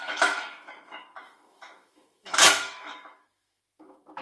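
Steel pan lid clattering as it is lifted off and set down beside the stove, then a wooden spatula knocking and scraping in the frying pan of thick masala, with one loud clang about halfway through and a few small knocks near the end.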